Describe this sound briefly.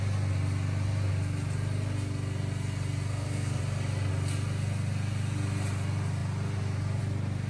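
A steady low motor drone with a hiss over it, starting abruptly as the shot begins.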